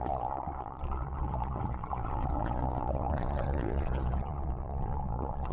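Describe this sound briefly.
Fast river current heard through a GoPro camera held under the water.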